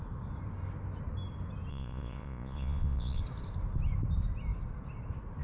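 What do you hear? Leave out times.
Songbirds chirping and trilling in short, scattered phrases over a steady low background rumble.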